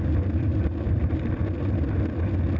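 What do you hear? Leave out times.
Skateboard wheels rolling over asphalt, a loud, steady rumble heard from a camera on the board itself.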